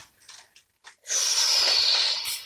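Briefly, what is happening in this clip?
A person making dragon noises with their mouth for toy dragons.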